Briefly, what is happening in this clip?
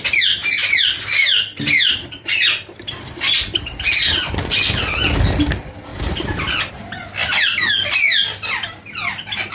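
Several white Java sparrows chirping in a cage.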